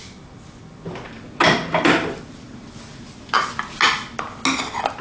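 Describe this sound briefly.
Serving utensils clinking and scraping against a stainless steel bowl while salad leaves are lifted out onto a plate: several soft, separate clinks with short pauses between them.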